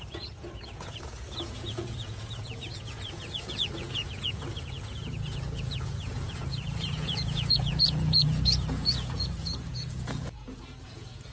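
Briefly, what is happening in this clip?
A brood of newly hatched Pekin ducklings peeping.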